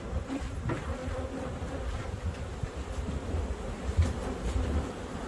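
Honey bees buzzing in a steady dense hum, from bee packages full of caged bees and loose bees flying around them. A low rumble runs underneath, with one brief louder bump a little past three and a half seconds in.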